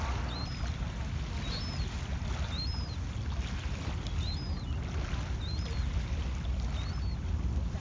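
Small waves lapping on a pebble lakeshore, with birds giving short high chirps about once a second over a steady low rumble.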